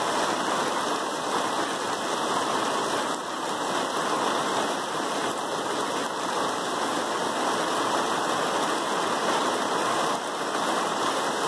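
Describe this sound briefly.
Heavy storm rain pouring down steadily, a dense, even hiss.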